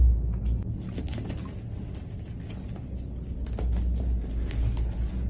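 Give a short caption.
Plastic bubble wrap crinkling and crackling as it is folded and pressed around a small cardboard box.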